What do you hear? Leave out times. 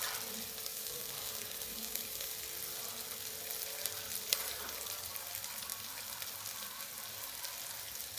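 Sliced onions frying in hot oil in a steel pressure cooker, sizzling steadily as they sauté toward translucent.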